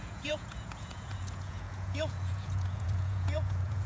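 A French bulldog giving three short whines, each rising and falling in pitch, spaced a second and a half or so apart. Beneath them a low steady rumble builds from about a second in and becomes the loudest sound.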